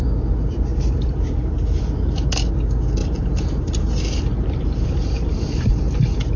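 Two people quietly eating from paper plates with plastic forks: faint chewing and small utensil clicks over a steady low hum inside a car, with two dull thumps near the end.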